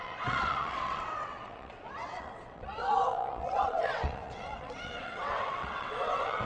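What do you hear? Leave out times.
Cheerleading squad shouting a cheer together over crowd noise, with occasional thuds from stunts and stomps on the mat.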